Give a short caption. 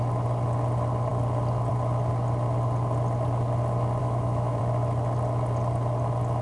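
Aquarium pump running with a steady low hum and a constant trickle of moving water.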